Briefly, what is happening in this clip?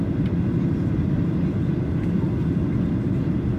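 Steady cabin noise of a Boeing 737-800 in descent: a low, even rumble of its CFM56 engines and the airflow over the fuselage, heard from a window seat over the wing.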